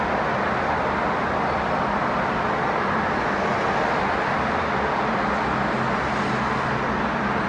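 Steady distant outdoor ambience: an even wash of noise with a faint low hum underneath.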